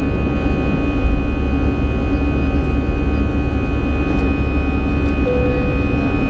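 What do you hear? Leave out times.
Airbus A320 engine and cabin noise heard inside the cabin: a steady hum with high, steady whining tones.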